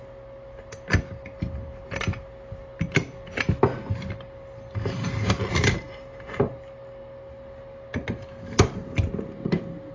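Handling noise from a 600 A renewable cartridge fuse being taken apart: knocks and clicks of its brass end cap and copper knife-blade element, with a stretch of scraping about halfway through as the element slides out of the fibre tube. A faint steady hum runs underneath.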